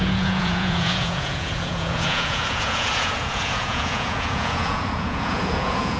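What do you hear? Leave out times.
Boeing 737-800 airliner's turbofan jet engines running steadily as it touches down and rolls out along the runway.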